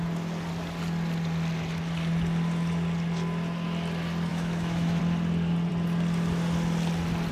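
Boom boat's engine running steadily at one unchanging pitch, a constant drone over a hiss of wind and water.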